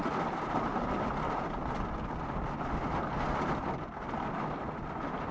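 Steady rain falling: a dense, even hiss of many small drop impacts.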